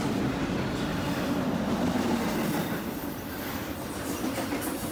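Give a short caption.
Intermodal freight train's cars rolling steadily past at close range, wheels rumbling and clattering over the rail with a steady squeal underneath.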